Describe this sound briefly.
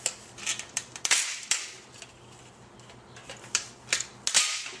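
Sharp, irregular clicks and snaps of a small hand tool prying apart the metal headrail of a mini-blind.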